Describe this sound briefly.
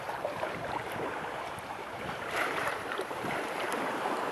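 Water rushing and splashing along the hull of a sailing yacht under way, mixed with wind on the microphone.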